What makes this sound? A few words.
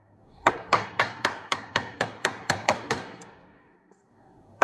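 mallet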